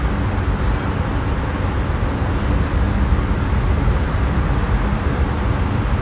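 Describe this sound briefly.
Steady low background rumble with a hiss above it, unbroken and even in level, with no distinct events.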